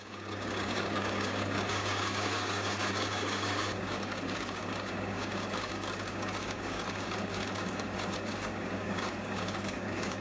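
Metal lathe turning at about 300 RPM while a hand-ground high-speed-steel trepanning tool cuts a circular groove into the face of an aluminium workpiece: a steady motor hum under a continuous cutting hiss, coming in over the first second. The cut is running smoothly.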